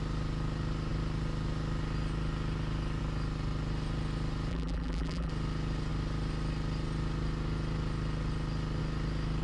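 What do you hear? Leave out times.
An engine running steadily at a constant speed, its pitch and loudness unchanged throughout.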